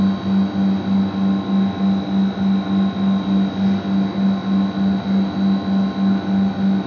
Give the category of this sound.
Soundscapes > Urban